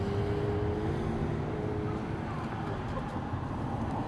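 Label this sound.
road traffic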